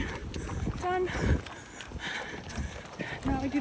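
Wind rumbling on the microphone of a camera held by a running person, with short bits of voice about a second in and again near the end.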